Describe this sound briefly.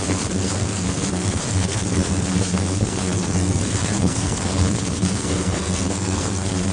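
Water rushing and splashing as it streams into a tank and through a perforated stainless-steel basket, over the steady low hum of a running circulation pump. A thin high steady tone sits on top.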